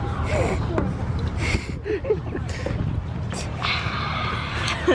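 Voices talking and laughing indistinctly over a steady low rumble, with a few short clicks and a hiss lasting about a second, about three and a half seconds in.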